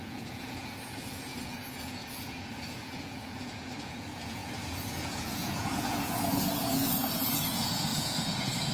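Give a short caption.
An Indian express train passing at speed.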